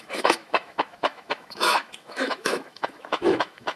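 Mouth sounds of slurping and chewing sauce-coated enoki mushrooms: rapid wet smacking clicks, with a couple of longer sucking slurps about halfway through.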